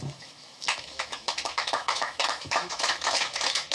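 A small seated audience applauding, many separate hand claps. The clapping starts about a second in and keeps going.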